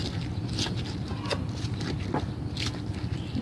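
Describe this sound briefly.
Stone pestle pounding and grinding whole bilimbi fruits, shallots and chilies in a stone mortar.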